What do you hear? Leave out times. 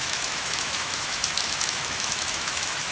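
Heavy rain falling steadily on a wooden deck and leafy shrubs, with water pouring off the edge of a thatched roof; a dense, even hiss with fine drop patter and no let-up.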